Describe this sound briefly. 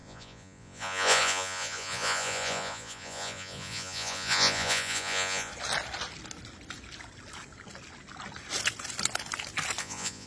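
Catfish thrashing in a landing net at the water's edge: irregular splashing and water sloshing, with a few sharp knocks.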